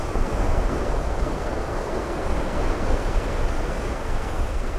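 Ocean surf breaking and washing up the beach, a steady hiss, with wind buffeting the microphone as a low rumble.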